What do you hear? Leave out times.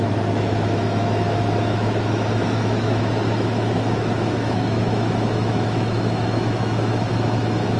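Steady cabin noise of a Cirrus Vision Jet in flight: its single Williams FJ33 turbofan and the rush of air make a constant drone with a strong low hum. A faint high whine comes and goes over it.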